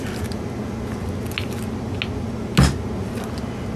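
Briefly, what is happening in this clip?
Hammer blows driving a new oil seal into the lower-unit seal plate of a 1959 10 hp Evinrude outboard, where the seal would not go in on one side. There are two single strikes.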